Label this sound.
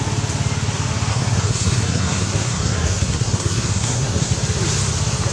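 rumble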